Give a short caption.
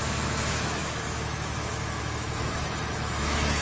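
Scrap car baler's hydraulic power unit running steadily, a constant machine drone with a low hum.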